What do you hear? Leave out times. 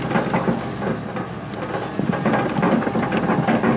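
Komatsu PC350 crawler excavator travelling on its steel tracks: the diesel engine runs under a constant clatter of track links and rollers.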